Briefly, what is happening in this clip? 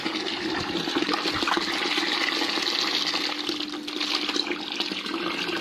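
Water jetting from a Kiyosaki PSP2400 submersible pump's hose and splashing back into a half-full plastic bucket, a steady rush and splash as the pump recirculates the water.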